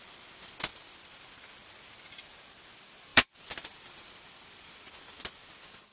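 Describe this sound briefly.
Spring-piston air rifle shots at paper targets.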